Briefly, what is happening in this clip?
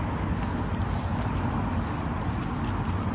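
Steady wind rushing over the phone's microphone while walking outdoors.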